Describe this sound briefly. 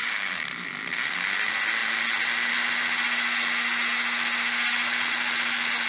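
Hammer drill with a 5/32-inch masonry bit drilling into a concrete slab.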